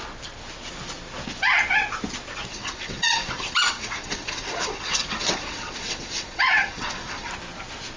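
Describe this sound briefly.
Dogs play-wrestling.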